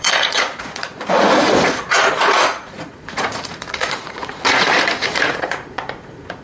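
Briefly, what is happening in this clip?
A foil bag of slippery elm bark powder rustles and crinkles in bursts as powder is poured from it into a glass mug.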